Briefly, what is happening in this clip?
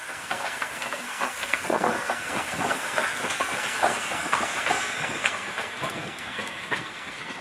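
Train behind the steam Decapod Great Western 90 rolling by, its wheels clacking irregularly over the rail joints.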